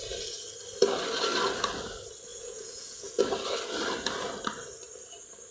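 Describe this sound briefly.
Aluminium cooking pot of chicken curry being handled on a wood-fired chulha: the metal lid lifted off and set back, a spoon scraping and stirring in the pot, and several sharp metal clanks.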